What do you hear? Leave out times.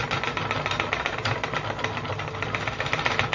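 Wooden spinning wheel running steadily as it is treadled, a continuous stream of fast fine ticks and clatter from the turning wheel and flyer.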